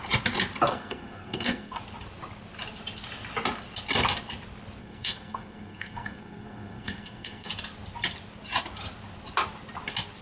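Scattered, irregular plastic clicks and taps as a smoke alarm's plastic mounting ring is handled and fitted against a ceiling electrical box.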